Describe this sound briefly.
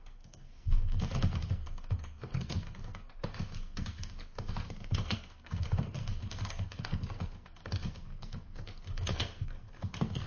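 Computer keyboard typing: rapid, irregular keystrokes in runs with short pauses.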